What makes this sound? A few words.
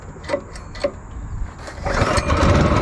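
outboard motor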